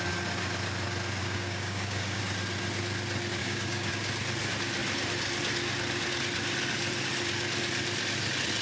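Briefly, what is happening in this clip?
A GE P32AC-DM diesel locomotive's engine drones under power as its train pulls out, while locomotive-hauled coaches roll along the adjacent track.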